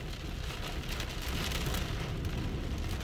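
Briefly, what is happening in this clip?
Heavy rain pouring down and drumming steadily on surfaces.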